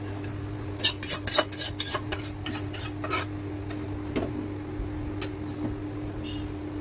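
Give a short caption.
A metal spoon scraping and clinking against a metal karahi as fish curry is spooned out into a steel bowl.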